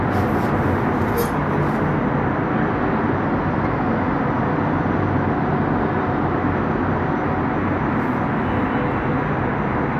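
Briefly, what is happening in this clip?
Steady, even roar of sandstorm wind and distant city traffic, with a faint steady hum underneath.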